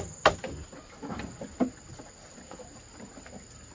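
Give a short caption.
Steady high trill of insects such as crickets, under scattered knocks and taps.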